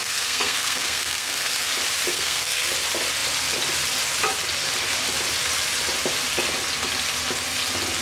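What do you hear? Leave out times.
Freshly added sliced red onions sizzling steadily in hot oil with cumin seeds in a wok. A wooden spatula stirs them, knocking lightly against the pan now and then.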